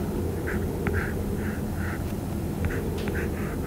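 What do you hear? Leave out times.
Stylus drawing on a tablet.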